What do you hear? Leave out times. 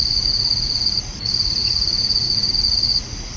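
Night insect chorus.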